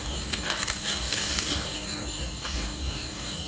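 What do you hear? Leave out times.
Insects chirring steadily in several high pitches.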